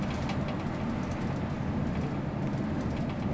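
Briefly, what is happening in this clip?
A 2002 Blue Bird CS transit bus's Cummins ISC six-cylinder diesel engine running steadily, heard from inside the passenger cabin.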